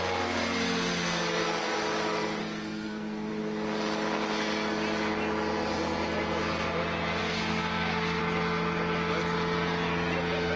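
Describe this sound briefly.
Engine and propeller of a motorized hang-glider trike running steadily.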